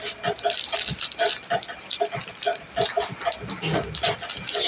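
Short animal calls repeated quickly, about four a second, with a brief louder noise near the end.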